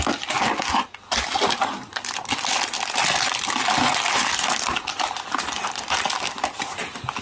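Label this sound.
plastic wrapper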